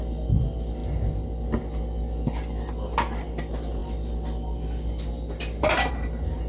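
Kitchenware handling: a handful of light clicks and knocks as a bowl and hands touch a clay tagine dish while grated zucchini is spread over the chicken, the loudest knock about two-thirds through, over a low steady hum.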